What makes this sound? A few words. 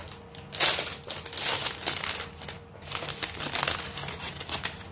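wrapper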